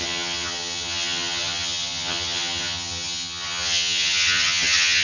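Water spraying from a hose spray nozzle onto a car's fender and wheel, a steady hiss that grows louder about four seconds in.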